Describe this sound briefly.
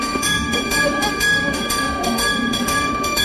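Kyosan electric bell at a Japanese level crossing ringing in steady, even strokes.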